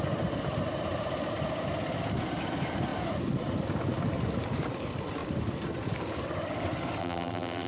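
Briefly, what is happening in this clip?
An engine running, its pitch rising and falling slowly several times, over a steady rumble of wind on the microphone.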